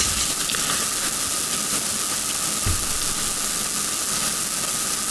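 Steady hiss of recording noise, like static, with a soft low bump about three seconds in.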